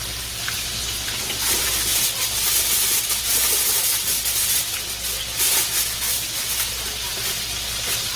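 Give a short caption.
Breaded chicken fillets deep-frying in hot oil in a cast-iron skillet.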